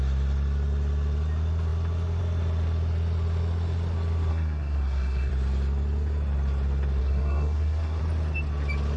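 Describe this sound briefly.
Crawler bulldozer's diesel engine running steadily under load while the machine clears ground, its pitch rising and falling slightly as the load changes.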